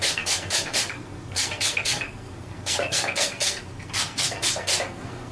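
Trigger spray bottle of hair heat protectant misting over the hair: many short hissing sprays in quick runs of three to five.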